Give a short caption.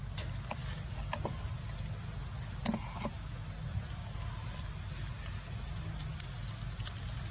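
Steady high-pitched chirring of insects in the trees over a low background rumble.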